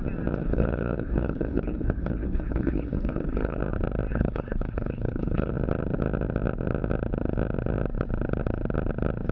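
Steady rushing noise on the flight deck of a Boeing 737 in flight, with irregular crackles and clicks all the way through.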